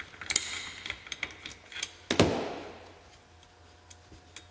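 A few light ratchet-wrench clicks on the locking nut of a Polaris primary clutch's weight pin, then a metal wrench set down on a wooden workbench with one sharp clank about two and a half seconds in that rings and fades.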